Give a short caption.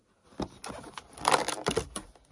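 Clear plastic toy packaging crinkling and clicking as it is handled and pulled apart, in irregular spells of sharp crackles with brief pauses.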